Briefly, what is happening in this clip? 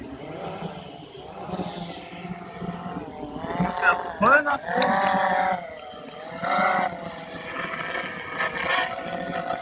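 Blade 350 QX2 quadcopter's four brushless motors and propellers buzzing.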